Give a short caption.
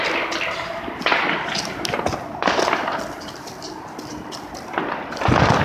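Ground fireworks going off.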